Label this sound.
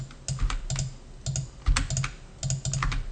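computer keyboard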